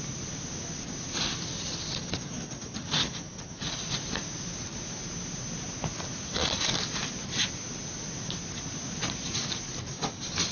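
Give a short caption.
Scattered sharp clicks and taps from a Samsung Galaxy Golden flip phone being handled, its flip and keypad worked by hand.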